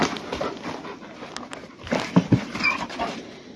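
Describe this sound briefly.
Dogs panting softly, with scattered rustling and a few sharp faint clicks.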